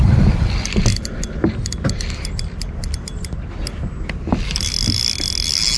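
Spinning reel being cranked against a hooked fish: a run of irregular clicks and ticks from the reel and rod handling, over a low rumble near the start.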